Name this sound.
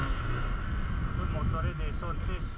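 motorcycle engine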